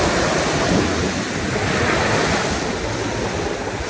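Small waves breaking and washing up on a sandy beach, a steady surf wash that swells in the first couple of seconds and then eases off.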